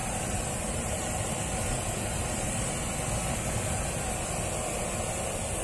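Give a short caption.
Gas blowtorch burning steadily without a break while its flame singes a pig's head.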